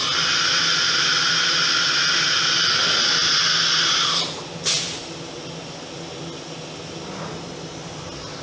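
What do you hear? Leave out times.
CNC router's linear automatic tool changer swapping bits. The gantry motors hum and whir as the spindle travels to the tool rack.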